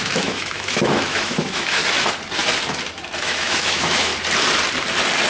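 Clear plastic packaging bag crinkling and rustling as parts are pulled out of it, with a sharp knock about a second in.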